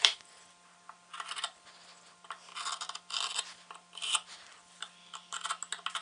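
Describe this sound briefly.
Fingers handling and pressing a small wooden bow-tie key onto painter's tape on a wooden board: light scratching and rubbing.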